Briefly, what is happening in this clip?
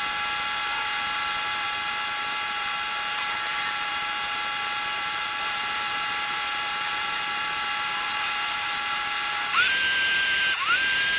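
Hummer H1 central tire inflation system pumping air into all four flat tires, heard as a steady whine.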